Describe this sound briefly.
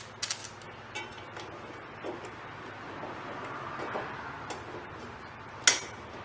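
Scattered metallic clicks and clinks as a mower blade is fitted by hand onto the blade holder of a Honda HRC216 blade clutch.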